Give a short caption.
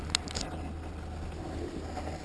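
Wind rushing over a ski camera's microphone during a downhill run, mixed with skis sliding and scraping on groomed, hard-packed snow.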